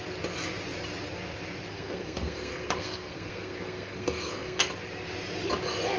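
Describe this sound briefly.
A metal ladle stirring milk and sugar as it heats in a metal pan, scraping and now and then clinking sharply against the pan's side.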